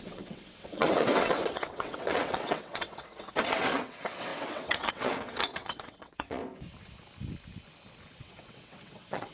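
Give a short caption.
Red clay hollow bricks tipped from a wheelbarrow, clattering and knocking onto a pile of bricks in two loud runs.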